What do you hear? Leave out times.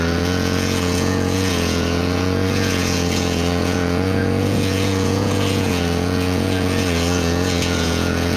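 Handheld brush cutter's small petrol engine running at high speed while cutting grass, its pitch wavering slightly as the head meets the growth.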